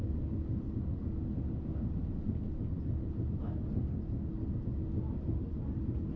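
Inside the cabin of a BTS Gold Line automated people mover (Bombardier Innovia APM 300, rubber-tyred) running on its elevated concrete guideway: a steady low rumble with a constant hum.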